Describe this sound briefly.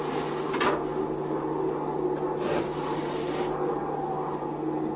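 A steady low drone holds throughout while the puppet theatre's scenery is changed.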